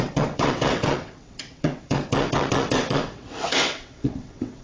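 Small hammer striking a punch in quick runs of sharp taps, about five a second, driving the locking-block pin the rest of the way into a Glock 20 Gen4's polymer frame.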